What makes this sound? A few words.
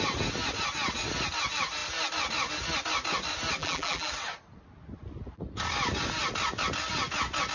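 car engine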